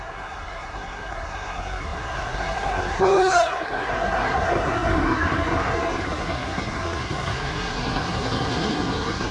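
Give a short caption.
Electric freight train approaching and passing at speed, getting steadily louder.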